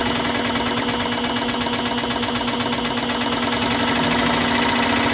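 Jet JWSS-22B scroll saw running free with no workpiece, the blade stroking up and down at speed: a quiet, steady hum with a fast, even pulsing from the strokes and virtually no vibration.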